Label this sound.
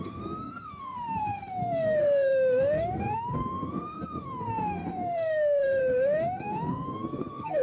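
police siren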